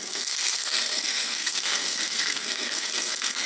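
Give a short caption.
Curry leaves and mustard seeds sizzling in hot oil in a small steel tempering pan.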